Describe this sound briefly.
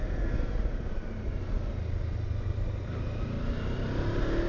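Kawasaki Versys X300's parallel-twin engine running as the motorcycle is ridden, under a steady low rumble.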